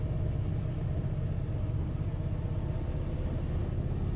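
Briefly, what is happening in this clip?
Motorcycle running at road speed, with a steady rush of wind over the microphone mixed with engine and road noise.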